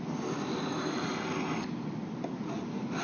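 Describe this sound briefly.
Steel knife blade scraping back and forth across a wet Shapton Glass Stone waterstone in runs of quick strokes, with short pauses between the runs: a crunchy rasp. The stone is biting aggressively and taking metal off the blade.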